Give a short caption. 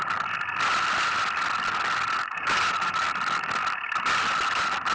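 Mountain bike riding down a dirt forest trail: a continuous rush of tyre and wind noise with a steady high whine running through it, which drops out briefly a few times.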